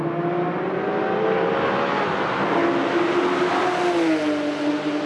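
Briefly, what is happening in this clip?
Porsche 997 GT3 flat-six engines at full throttle on track: one car accelerates hard through the gears.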